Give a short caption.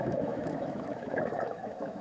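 Scuba diver breathing through a regulator underwater.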